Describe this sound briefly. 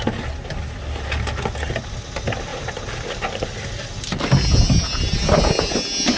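A flood-drowned pickup truck's engine running rough just after being restarted, with an irregular knock that the owners take for a rod or piston.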